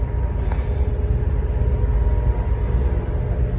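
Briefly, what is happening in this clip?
Stadler GTW diesel railcar running: a steady low rumble with a faint hum.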